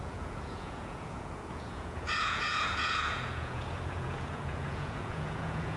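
A crow calling: three short caws in quick succession about two seconds in, over a steady low hum.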